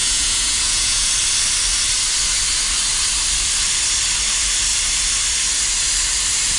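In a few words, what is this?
hiss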